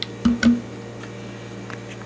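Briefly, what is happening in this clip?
Hot water poured from a pot into a ceramic mug, with several sharp clinks and knocks of the pot and mug.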